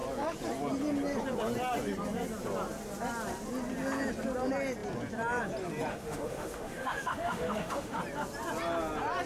Đeram, Belgrade, Serbia - Deram Pijaca
A Soundwalk through Đeram Market in Belgrade
30 August 2013, 10:24